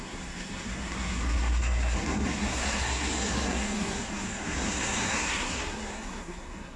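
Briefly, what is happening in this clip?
A car passing by.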